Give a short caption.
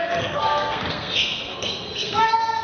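A basketball bouncing on a hardwood court during play, among the voices of players, coaches and spectators in an echoing gymnasium.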